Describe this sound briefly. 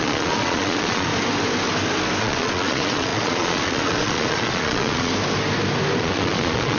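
A pack of small single-seat race cars running laps, their small engines buzzing together without a break.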